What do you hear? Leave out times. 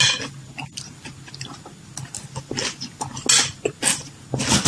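Close-up chewing of crunchy vegetables, pointed cabbage and bean sprouts, with irregular crunches and mouth clicks.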